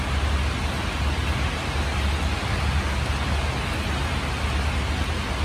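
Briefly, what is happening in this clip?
Steady rain falling on leaves and surfaces around a courtyard, an even hiss with no letup, over a constant low rumble.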